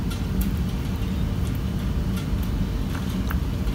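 Silicone whisk scraping thick white sauce out of a saucepan onto pasta in a glass baking dish: faint, scattered light clicks and taps over a low steady hum.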